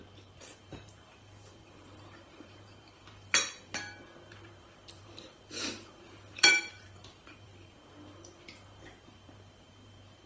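Utensils clinking against plates and a glass serving bowl as food is dished out. There are a few sharp, ringing clinks about three and a half to four seconds in and again around six to seven seconds, the loudest near seven seconds, with quiet handling sounds between. A steady low hum runs underneath.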